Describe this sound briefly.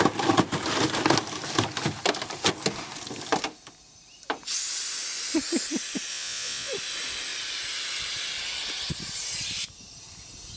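Compressed air hissing in bursts through a hand valve into a Festo pneumatic ram as it extends.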